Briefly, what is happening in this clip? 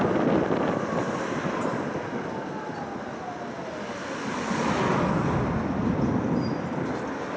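Running noise of a Budapest tram heard from on board, its wheels rolling on the rails.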